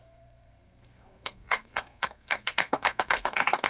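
After a moment of near silence, a few people clap, starting about one and a half seconds in. The claps are scattered at first and come quicker and closer together toward the end.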